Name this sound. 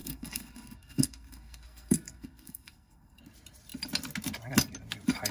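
wrench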